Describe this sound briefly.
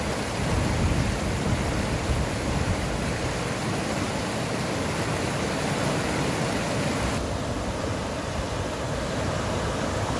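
Steady rush of a small mountain river's water running over rocks.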